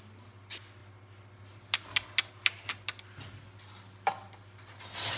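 Fingers handling a clear plastic container: a quick run of sharp clicks and taps, a single louder knock, then a brief rustle of plastic, over a steady low hum.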